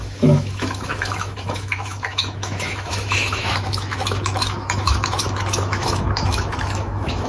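A small dog lapping water from a stainless steel bowl: a quick, irregular run of wet lapping clicks.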